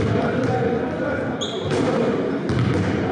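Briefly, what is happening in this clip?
Basketballs bouncing on a hardwood gym floor, a string of sharp knocks, over the chatter of voices in a large echoing hall.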